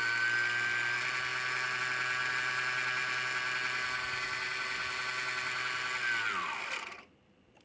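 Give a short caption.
Small brushless outrunner motor, driven by an ESC from a 2S LiPo, running on a bench test.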